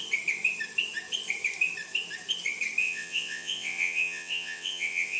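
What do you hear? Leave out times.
Small birds chirping in a quick, steady, repeating series of short high chirps.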